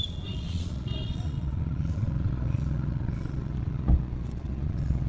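A motor vehicle engine running at idle, a steady low, fast-pulsing rumble. A brief, loud, high-pitched squeal comes right at the start, and a single thump about four seconds in.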